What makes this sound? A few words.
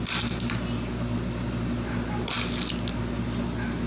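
peanuts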